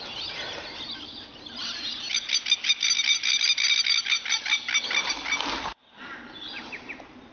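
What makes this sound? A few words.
bird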